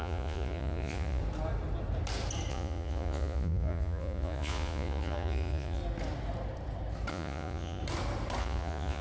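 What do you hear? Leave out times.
Badminton rackets striking a shuttlecock in rallies.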